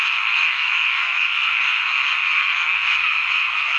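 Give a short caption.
A chorus of frogs calling continuously as a dense, steady din.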